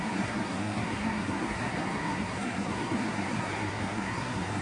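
Electric fan running steadily: an even low motor hum with an airy hiss and a thin steady tone above it.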